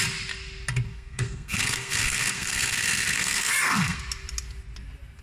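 Mac Tools air impact wrench loosening the factory hub bolts: a few short bursts, then a sustained run of about two seconds that winds down with a falling whine near the end as the trigger is released.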